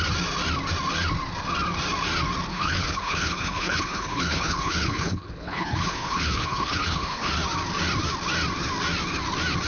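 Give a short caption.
Blender running hard, blending oranges with water, its motor pitch wavering under the load.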